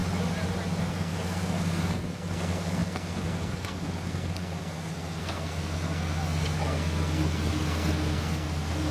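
Engine of the vehicle pulling a hayride wagon, running steadily at low revs with a low, even drone.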